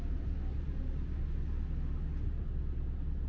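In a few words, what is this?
monorail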